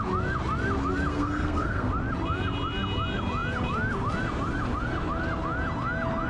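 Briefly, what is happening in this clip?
Police siren in a fast yelp.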